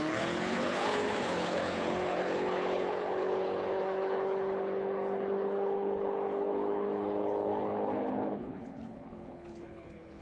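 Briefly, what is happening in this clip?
Twin-turbocharged 383 cubic inch V8 of a VH Holden Commodore drag car running loudly.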